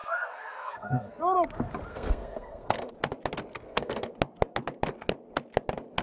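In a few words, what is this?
snow goose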